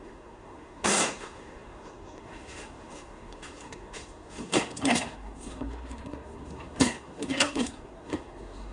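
Handling noises: a loud, short noisy burst about half a second in, then scattered clicks and knocks, a few with a slight metallic ring, as a steel ring spanner and a paper template are handled on a wooden frame.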